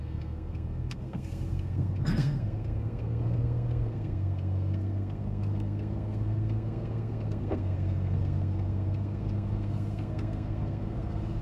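Car driving along a rain-wet highway, heard from inside the cabin: a steady low drone of engine and tyres on the wet road.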